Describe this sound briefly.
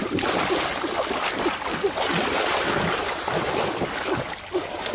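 Hands splashing and churning hard in shallow, muddy water while grabbing for a fish.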